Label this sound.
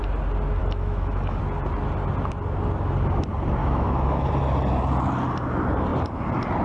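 vehicle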